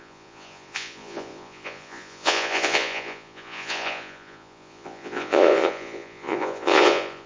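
Coins in hard plastic holders clacking and knocking against the wooden floor and into a small cardboard box: a series of irregular sharp clacks, the loudest a little past halfway.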